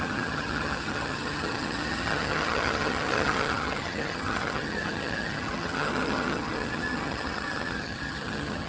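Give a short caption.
Motorcycle engine running steadily while riding, with wind and road noise over the microphone.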